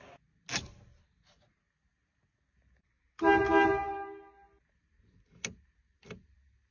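A car's vent-window latch clicks, then the car's horn sounds one steady honk lasting about a second and a half, followed by two sharp clicks as a dashboard knob is pulled.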